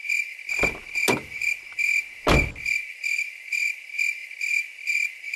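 Crickets chirping steadily at night, about two to three even chirps a second. Two knocks come about a second in, and a heavier thump comes about two and a half seconds in.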